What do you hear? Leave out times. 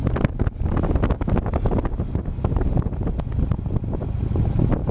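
Wind buffeting a helmet chin-strap microphone on a moving Harley-Davidson motorcycle, with the V-twin engine running underneath as a steady low rumble.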